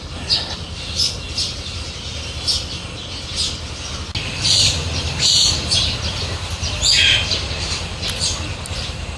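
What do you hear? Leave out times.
Outdoor ambience.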